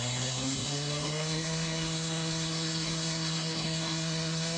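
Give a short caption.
Gas-powered cut-off saw running at high revs, its blade cutting through a concrete paver.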